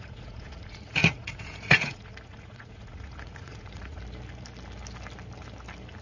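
Macaroni and chicken in sauce simmering in a pan, with a steady bubbling noise. Two sharp clinks come about a second in and again a moment later.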